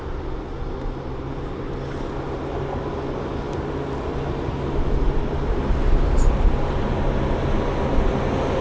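Diesel freight locomotives, three coupled together, running with a steady low engine drone as they pass close by, growing louder about halfway through as the lead units come alongside.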